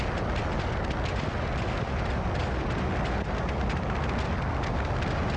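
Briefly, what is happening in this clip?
A car's driving noise: a steady low rumble of road and wind noise with many small crackles on top.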